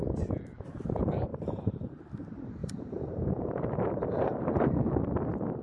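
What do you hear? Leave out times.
Wind buffeting the microphone, with scattered clicks and knocks from handling a small plastic folding drone on a wooden table.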